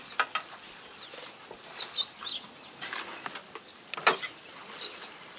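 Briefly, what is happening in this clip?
Small birds chirping over and over in short, quick calls, with a few sharp clicks.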